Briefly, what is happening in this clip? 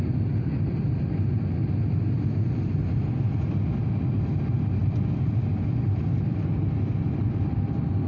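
Steady loud roar inside the cabin of an Airbus A350 climbing after takeoff: engine and airflow noise.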